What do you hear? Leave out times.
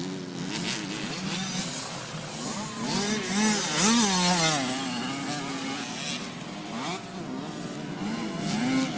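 Motocross dirt bike engines on the track, revving up and down with each throttle change so the pitch keeps rising and falling.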